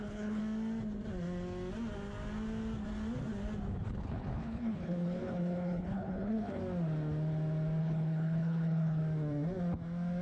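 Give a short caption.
Drift car's engine heard from inside the cabin, revving high and falling back again and again with the throttle, over constant tyre squeal as the car slides.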